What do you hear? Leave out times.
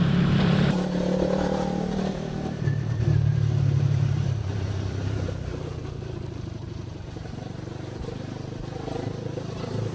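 Motor scooter engine running while riding in traffic, with wind noise on the camera microphone.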